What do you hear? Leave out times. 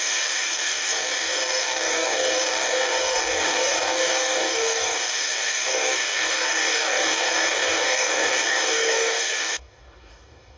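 Benchtop milling machine running.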